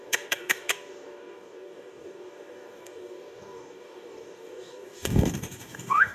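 A clear whistle that glides up and then falls to hold one steady note, followed by two short wavering notes, coming in near the end after a loud handling thump about five seconds in. A few sharp clicks sound about half a second in.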